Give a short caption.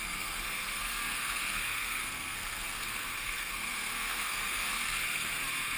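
Kawasaki KLX 250 dirt bike's single-cylinder four-stroke engine running steadily under way, mixed with rushing wind and road noise.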